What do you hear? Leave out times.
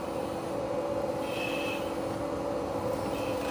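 Menzi Muck walking excavator's diesel engine and hydraulics running steadily.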